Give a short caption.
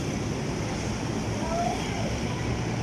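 Steady wind noise buffeting the microphone over the low rumble of a distant Airbus A380's jet engines as the airliner taxis slowly along the runway.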